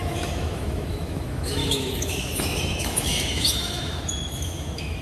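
Badminton doubles rally: rackets striking the shuttlecock several times and court shoes squeaking on the mat, with a steady low hum in a large echoing hall.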